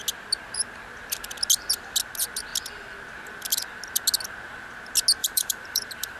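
A mouse at a plastic bowl smeared with peanut butter, making quick high-pitched ticks and chirps in irregular clusters. The loudest run comes a little past the middle.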